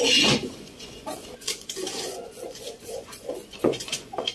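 Wooden spoon scraping and knocking against a plastic bucket while stirring and scooping oily mango and green chilli pickle. There is a louder scrape about half a second in, then scattered lighter clicks and scrapes.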